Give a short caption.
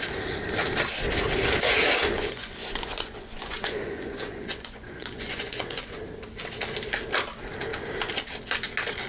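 Toy blister pack being torn open by hand: the cardboard backing card ripping and the plastic blister crinkling, in scattered bursts.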